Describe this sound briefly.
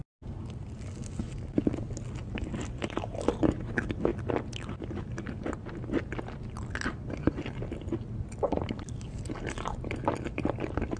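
Close-miked eating sounds: repeated crisp bites and wet chewing as round fruit balls and a glazed sponge cake are eaten.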